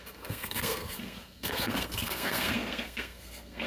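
Cardboard box and packaging being handled: scattered rustles, scrapes and light knocks as a battery pack is lifted out.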